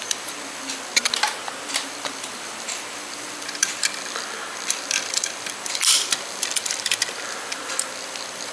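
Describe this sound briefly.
Die-cast toy cars handled on a hard table top: scattered sharp clicks and taps of metal and fingers against the surface.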